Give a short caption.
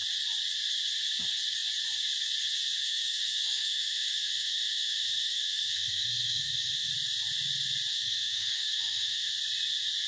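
Steady, unbroken insect chorus: a high-pitched drone sitting at two pitches.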